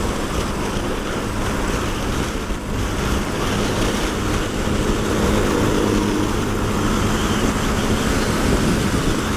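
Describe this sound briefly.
Wind rushing over the camera microphone on a motorcycle at highway speed, over the bike's steady engine drone.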